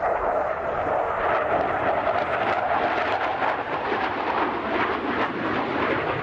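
General Dynamics F-111 swing-wing bomber's twin TF30 turbofan jet engines roaring loudly as it flies past with wings swept back, growing louder about half a second in and then holding steady.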